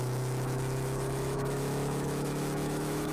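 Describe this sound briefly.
Turbocharged four-cylinder engine of a Mk1 Mazda MX-5, fitted with a TD04 turbo, running loud and close up at raised revs.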